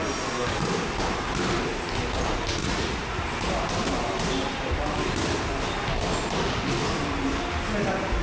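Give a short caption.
Boxing sparring: irregular thuds of gloved punches landing, mixed with footwork on the ring canvas, with voices in the background.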